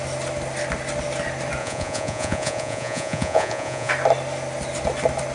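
Hands pressing and handling soft bread dough on a floured metal worktop, with a few short taps and slaps as the dough is patted and lifted from about three to five seconds in, over a steady low hum.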